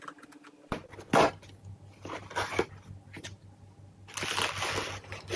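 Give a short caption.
Parcel being unpacked by hand.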